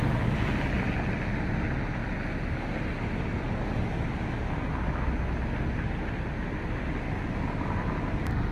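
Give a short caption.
Steady road traffic noise from cars driving along the street.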